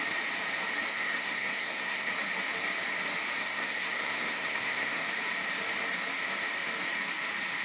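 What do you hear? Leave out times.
Large horizontal band sawmill cutting lengthwise through a squared log: a steady, loud, high whine of the blade in the wood.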